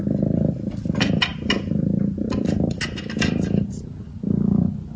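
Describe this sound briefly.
Domestic orange tabby cat purring loudly and continuously at close range, with a low, pulsing rumble. Occasional short rustles and clicks come through over it.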